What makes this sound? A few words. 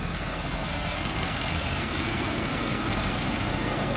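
diesel engine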